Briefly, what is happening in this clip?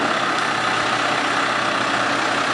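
Diesel engine of a New Holland LB75B loader backhoe running steadily while the loader, backhoe and stabilizers are worked, with a few short knocks.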